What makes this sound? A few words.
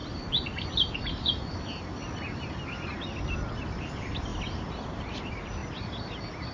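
birds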